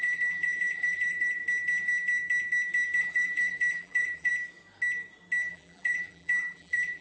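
Samsung microwave oven's control panel beeping as its buttons are pressed to set the cooking time. A fast run of short, high beeps comes first, then single beeps about half a second apart, which stop just before the end.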